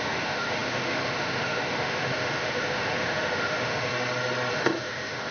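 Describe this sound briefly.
Sawmill machinery running steadily, with a constant hum.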